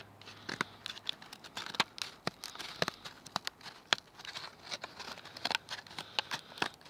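Small spring-loaded scissors of a cheap multitool snipping and chewing through a cardboard packaging card: many irregular sharp snips and crinkling crunches. The blades cut it, but not with ease.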